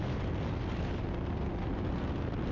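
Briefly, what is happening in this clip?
Open-cockpit flex-wing microlight trike in flight: its engine drones steadily under heavy wind noise on the microphone.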